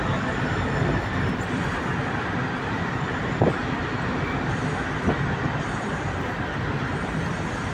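Steady engine and road rumble inside the cabin of a bus driving through a road tunnel, with a brief knock about three seconds in and a smaller one a couple of seconds later.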